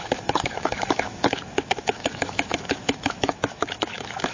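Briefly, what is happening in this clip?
A utensil beating whitebait and egg together in a plastic container.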